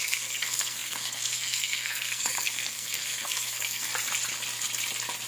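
Chicken necks deep-frying in hot oil in a wok: a steady sizzle dotted with small crackles, while a metal spatula stirs through the pieces.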